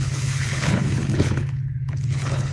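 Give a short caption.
Soapy kitchen sponges squeezed and rubbed in rubber-gloved hands in a sink of foamy cleaning solution: wet squelching with many small crackles.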